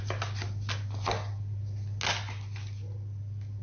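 Tarot cards being shuffled and handled: a run of quick papery clicks, with two louder card slaps about one and two seconds in, over a steady low hum.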